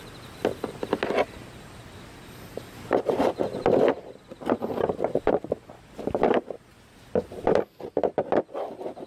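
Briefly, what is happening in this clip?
Gloved hands handling the parts of a Shishikabu foot snare trap: the slotted plastic ring and steel wire cable knocking, clicking and scraping against a board in several short irregular clusters.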